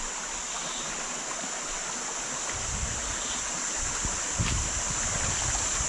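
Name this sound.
creek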